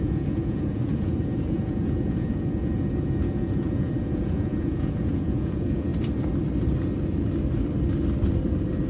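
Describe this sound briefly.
Airbus A321 jet engines spooling up to takeoff thrust, heard from inside the cabin.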